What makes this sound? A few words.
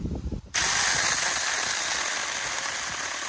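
chainsaw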